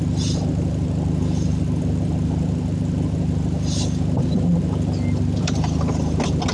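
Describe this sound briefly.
Car engine running steadily, a low hum heard from inside the cabin.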